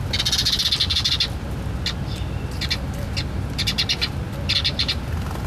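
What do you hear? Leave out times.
House sparrows chirping and fluttering as they feed.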